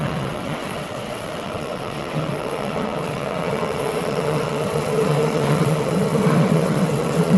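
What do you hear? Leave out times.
Bucharest metro train on line M1 running between stations, heard from inside the passenger car.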